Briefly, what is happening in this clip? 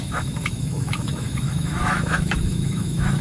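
Night chorus of insects and frogs.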